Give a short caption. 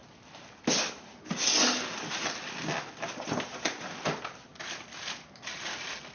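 Packing materials being handled: plastic wrap crinkling and foam packing rustling, with scattered knocks and clicks, as a part is pulled out of the foam molding.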